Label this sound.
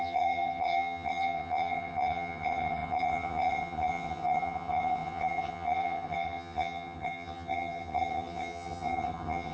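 level crossing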